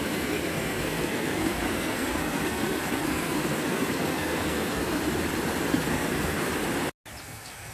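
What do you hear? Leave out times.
A small waterfall and stream cascading over rocks: a steady rushing of water.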